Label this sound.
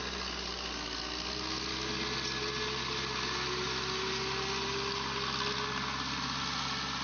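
tractor engine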